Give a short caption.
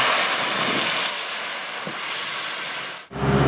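1987 Mercedes-Benz 240 GD G-Wagen's four-cylinder diesel engine pulling away and accelerating through the gears, its note climbing again and again, in several stretches with quieter road noise between them.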